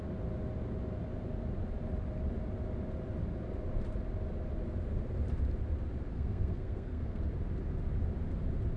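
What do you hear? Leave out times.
Diesel engine of a double-decker bus running while it travels, a steady low drone heard from close to the engine.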